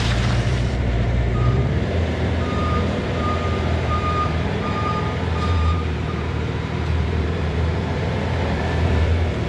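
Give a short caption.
Bobcat S590 skid steer's diesel engine starts up and runs steadily.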